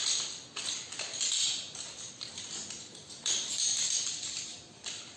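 Aluminium tube sections of a folding camp chair's frame clacking and clinking against each other as they are folded into a bundle: a handful of sharp clacks, the loudest about one and a half seconds in.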